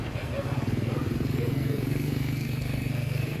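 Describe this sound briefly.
A motor vehicle engine running steadily.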